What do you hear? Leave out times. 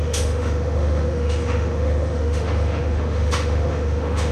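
Steady low hum of a kitchen appliance, with irregular light clicks and taps of food being handled on the worktop.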